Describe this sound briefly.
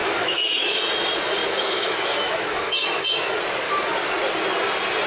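Busy street traffic, motorcycles and cars running, with short horn toots scattered through and people's voices in the background.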